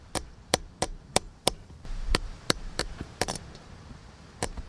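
A mallet striking a hammer-type lug crimper, crimping a lug onto a heavy battery cable: about ten sharp taps at an uneven pace, with a duller thump about two seconds in and a gap of a second or so near the end.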